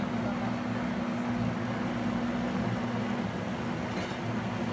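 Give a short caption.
Vitamix blender running steadily while puréeing carrot soup: a loud, even motor-and-blade noise with a low hum underneath.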